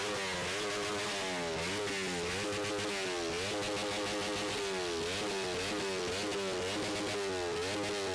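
Motorcycle engine revved loudly over and over, its pitch rising and falling in repeated blips about once a second.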